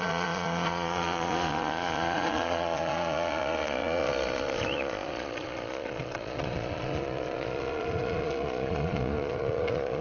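Engine of a radio-controlled high-wing model plane towing a long banner flag, a steady drone that fades about three seconds in, leaving wind rumbling on the microphone.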